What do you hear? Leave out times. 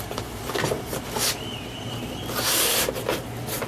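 Trading cards and their plastic holders being handled on a table.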